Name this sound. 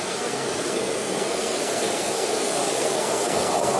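sea waves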